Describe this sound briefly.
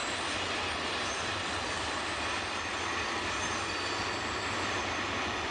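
A train rolling past: a continuous loud rumble of wheels on rail.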